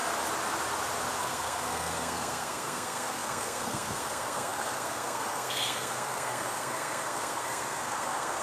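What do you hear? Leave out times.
Insects chirping in an even, high pulsing over a steady outdoor background hiss.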